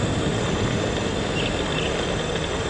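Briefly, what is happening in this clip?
Safari jeeps' engines running as they drive slowly along a muddy forest track, a steady low rumble.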